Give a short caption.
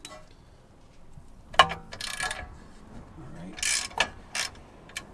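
Ratchet wrench clicking in irregular bursts as it backs the castle nut off the outer tie rod end's stud, with a few short ringing metal clinks.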